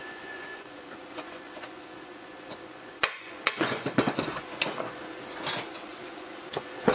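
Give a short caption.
Hammer striking a steel chisel held against the metal base of a cut-off saw.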